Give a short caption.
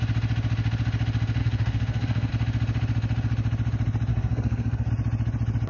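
Yamaha Venture 500cc four-stroke snowmobile engine running steadily with an even pulsing hum.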